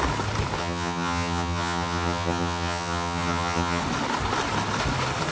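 Skis sliding steadily down a groomed snow track: a constant rushing noise with no distinct strikes.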